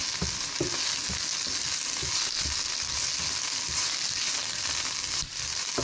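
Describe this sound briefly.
Chicken breasts frying in oil in a nonstick pan, with a steady sizzle.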